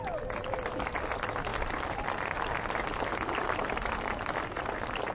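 Audience applauding: many hands clapping in a dense, irregular patter that holds steady.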